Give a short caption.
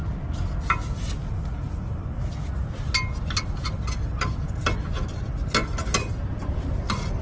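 Steel hand tools clicking and clinking against the rusted turbocharger mounting hardware of a diesel engine as a stuck bolt is worked: scattered sharp metallic clicks, some in quick clusters, over a steady low rumble.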